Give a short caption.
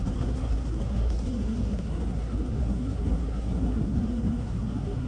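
Robinson R44 helicopter running on the ground, its Lycoming six-cylinder piston engine and rotors turning steadily, heard from inside the cockpit: a steady low drone with a constant hum.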